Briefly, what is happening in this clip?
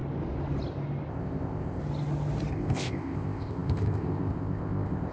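Steady low rumble of a running vehicle engine.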